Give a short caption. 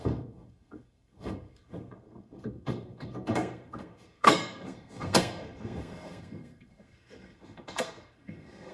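Irregular knocks and thumps as a clear rear window panel is bumped and worked into place against a side-by-side UTV's roll cage.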